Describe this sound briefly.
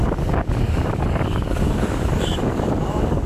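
Wind buffeting the microphone on a moving motorbike or scooter, a steady loud rush with the road and engine noise of the ride underneath.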